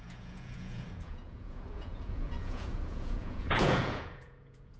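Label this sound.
rifle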